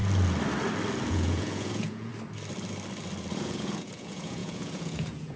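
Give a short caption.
Industrial single-needle lockstitch sewing machine running as it stitches, in runs broken by several short stops.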